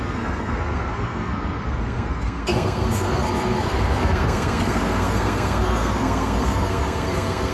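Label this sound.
fuel pump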